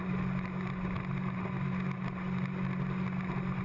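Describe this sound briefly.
A 50 hp outboard motor running steadily, driving the boat along at speed.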